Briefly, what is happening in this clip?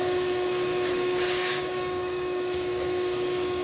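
Wet/dry vacuum running with a steady motor whine and hiss. Its brush nozzle sucks dust from a gas furnace's burners and manifold, with occasional short rattles against the metal.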